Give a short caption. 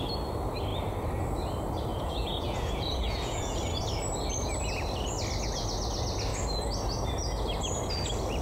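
Several songbirds singing and calling, with short chirps and rapid trills throughout, over a steady low background rush.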